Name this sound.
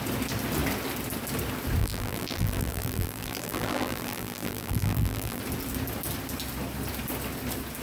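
rain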